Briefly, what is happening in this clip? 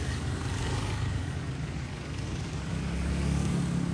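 Steady city street traffic of motorbikes and cars passing close by, their engine and tyre noise swelling and fading as each goes past.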